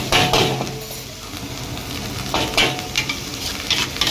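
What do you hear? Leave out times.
Long metal spatula scraping and clanking against a large iron wok in repeated strokes as fried rice is stir-fried, over a steady sizzle from the hot pan.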